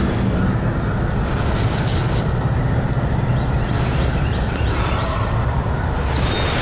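Wild turkey gobbler gobbling faintly, with small songbirds chirping high over a low steady background rumble.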